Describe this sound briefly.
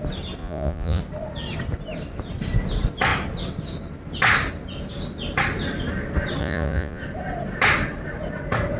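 Birds chirping and calling, with short whistled notes, and a few sharp clicks.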